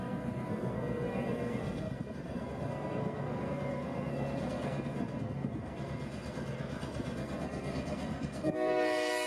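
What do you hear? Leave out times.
Diesel locomotive horn sounding three blasts (long, short, long) over the steady running of an EMD SD7's 567 diesel engine. The horn chord is the loudest sound; the engine drone carries on under it and between the blasts.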